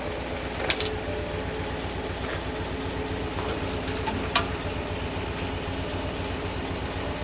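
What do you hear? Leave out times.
Isuzu Giga truck's diesel engine idling steadily.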